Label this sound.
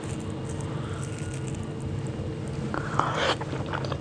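chewing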